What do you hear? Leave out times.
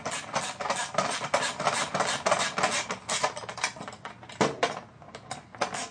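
Ratchet wrench with a 10 mm socket clicking rapidly in runs, tightening licence-plate screws into nylon lock nuts.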